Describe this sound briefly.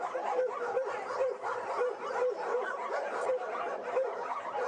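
A crowd of shelter dogs barking and yelping at once, the barks overlapping densely with no pause.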